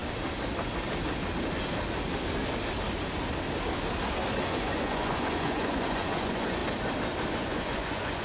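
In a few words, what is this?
freight train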